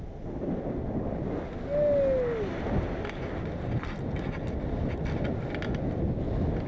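Airflow buffeting the camera's microphone during paraglider flight: a steady, heavy wind rumble. About one and a half seconds in, a short tone falls in pitch and fades.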